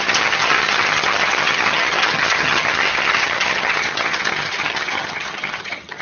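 Audience applauding: a steady patter of many hands clapping that fades and stops about six seconds in.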